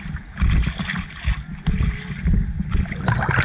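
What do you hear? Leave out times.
Sea water sloshing and splashing right at the microphone of a camera held at the water's surface.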